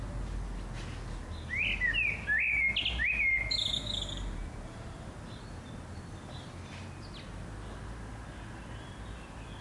Chem. Maurice, Toulouse, France - Chemin Maurice
quiet street in a pleasant residential area.
Captation : ZOOMh4n
France métropolitaine, France, 28 April 2022, 12:30